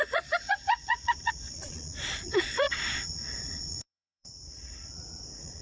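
A person laughs in a quick run of short 'ha' notes for about a second and a half, then twice more near the middle. A steady, high-pitched insect drone runs underneath. The sound cuts out for a moment about four seconds in.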